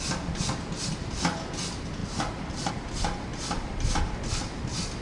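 Water spraying in rhythmic hissing spurts, about two a second, from a water fire extinguisher's hose nozzle onto a burning shirt to put it out. Wind noise on the microphone runs underneath.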